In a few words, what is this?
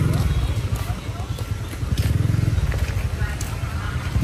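motorbike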